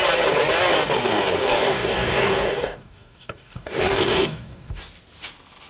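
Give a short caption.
Blade of a hand-cranked band saw cutting through a pine board: a steady rasping saw noise whose pitch wavers with the cranking.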